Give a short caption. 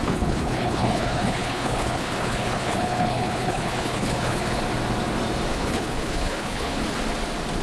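Case IH combine harvesting soybeans, heard close by.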